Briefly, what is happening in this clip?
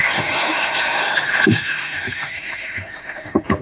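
Traxxas Rustler 2WD RC truck's electric motor running with a steady whine as its tyres scrabble over loose dirt. Sharp knocks and thumps come through as the truck bounces and lands.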